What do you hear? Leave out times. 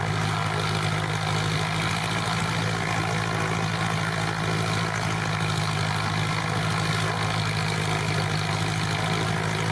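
Light aircraft's four-cylinder Continental O-200 engine and propeller running steadily on the ground at low power, with an even low drone.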